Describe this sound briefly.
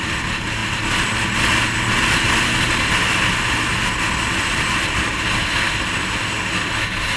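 Motorcycle engine running on the road, with wind rushing over the helmet-mounted microphone.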